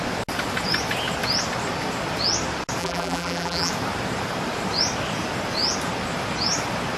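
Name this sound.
bird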